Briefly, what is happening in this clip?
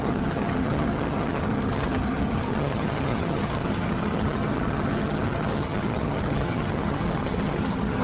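Yamaha MT-09's three-cylinder engine, breathing through an Akrapovič titanium exhaust, pulling hard under full throttle.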